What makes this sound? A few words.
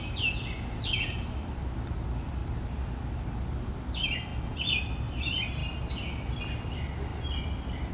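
bird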